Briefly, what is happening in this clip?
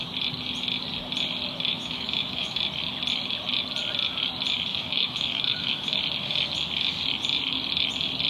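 Steady, high-pitched chorus of wetland insects: a dense, fast-pulsing trill. Faint low frog calls come and go underneath.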